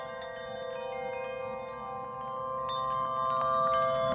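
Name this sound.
chimes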